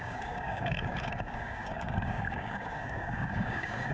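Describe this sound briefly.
Steady rush and gurgle of a diver's air supply and exhaust bubbles heard underwater.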